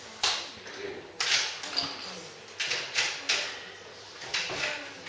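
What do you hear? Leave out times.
Indistinct murmured voices in a hall, with scattered sharp knocks and shuffling as the pianist settles at the grand piano; no piano is played yet.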